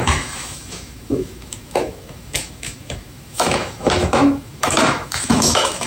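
Tarot cards being shuffled and handled: a faint string of irregular taps and rustles, busier in the second half.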